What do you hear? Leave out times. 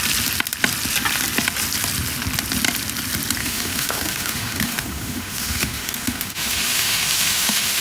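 Pieces of floured bream sizzling in hot oil in a wide pan, a steady dense sizzle.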